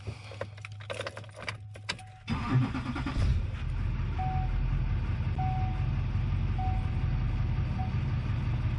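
Keys rattle at the ignition under a steady warning tone. About two and a half seconds in, the truck's Duramax 6.6-litre V8 turbodiesel cranks, catches and settles into a steady idle, while a dash warning chime beeps four times, evenly spaced.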